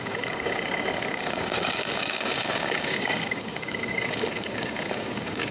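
RC rock crawler working over sandstone: rubber tyres crackling and scraping on the gritty rock, busiest between about two and three seconds in, with a faint steady high whine underneath.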